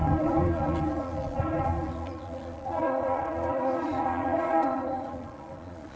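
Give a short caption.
Train horn blowing.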